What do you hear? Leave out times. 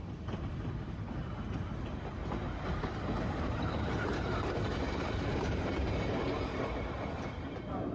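Electric trolley work car 3618 rolling along the track and passing close by, its wheels rumbling and clacking on the rails and growing louder as it nears.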